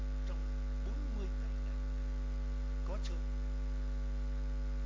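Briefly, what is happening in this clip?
Loud, steady hum with a ladder of even overtones, unchanging throughout, with a faint voice just audible beneath it.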